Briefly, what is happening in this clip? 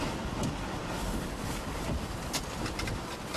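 Strong wind gusting over the microphone with a deep rumble, close to a tornado.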